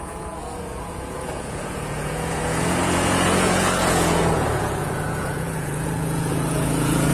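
Two motorcycles passing close by one after the other: engine sound swelling and fading as the first goes past about three and a half seconds in, then a second, louder pass near the end.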